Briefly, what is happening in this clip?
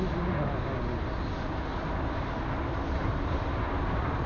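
Dualtron Thunder electric scooter riding along a rough lane: steady wind noise on the microphone and tyre rumble, with a faint hub-motor whine that drifts up and down in pitch with speed.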